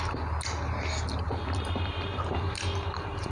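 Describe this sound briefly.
Close-miked chewing and crunching of fish bones, irregular sharp clicks and smacks of the mouth, over a low steady hum.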